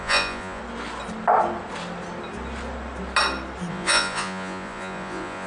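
Steel spoon clinking against a glass mixing bowl four times while stirring shredded cabbage filling, each clink sharp with a short ring.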